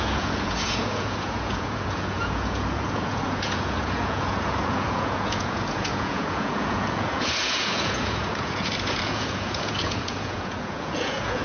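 Steady low rumble of street traffic noise, with one short, loud hiss about seven and a half seconds in.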